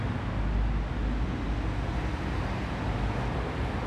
Wollankstraße, Soldiner Kiez, Wedding, Berlin, Deutschland - Wollankstraße 96, Berlin - Street traffic, in front of a bread shop
Wollankstraße 96, Berlin - Street traffic, in front of a bread shop. Wollankstraße is a street with heavy traffic.
[I used Hi-MD-recorder Sony MZ-NH900 with external microphone Beyerdynamic MCE 82]
Wollankstraße 96, Berlin - Straßenverkehr, vor einem Backshop. Die Wollankstraße ist eine stark befahrene Straße.
[Aufgenommen mit Hi-MD-recorder Sony MZ-NH900 und externem Mikrophon Beyerdynamic MCE 82]
14 October 2012, 15:44